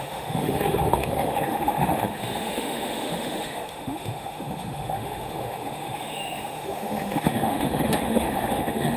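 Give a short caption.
Scuba diver breathing underwater through a regulator: a short hiss on each inhale.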